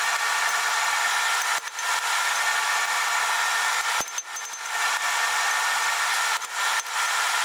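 Steady whirring hiss of a running machine, with a few steady high tones through it, dipping briefly about five times.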